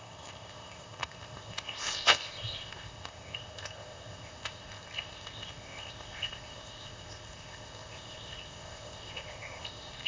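A fishing rod whipped through the air in a cast: one quick swish ending in a sharp snap about two seconds in. Faint short bird chirps and a steady high hum sound around it.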